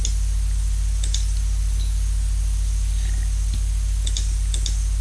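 A few scattered computer mouse clicks over a steady low hum.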